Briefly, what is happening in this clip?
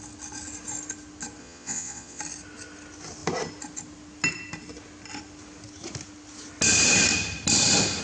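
Hammer blows on a chisel against the steel bearing locking collar of a Massey Ferguson 135 rear axle shaft, each strike ringing, to split the collar off.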